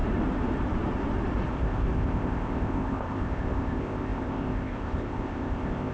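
Steady background noise, a low rumble under an even hiss like fans or machinery running, with one faint click about three seconds in.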